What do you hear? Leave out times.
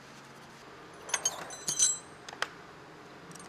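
Metal hand tools, sockets and wrenches, clinking and rattling against each other.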